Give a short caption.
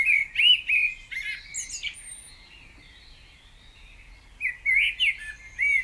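A common blackbird singing.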